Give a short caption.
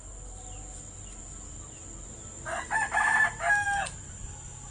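Caged Javan myna calling.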